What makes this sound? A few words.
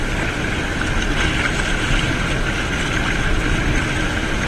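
river water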